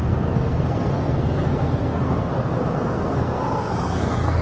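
Steady road traffic noise with a low engine and tyre rumble, heard from a moving vehicle.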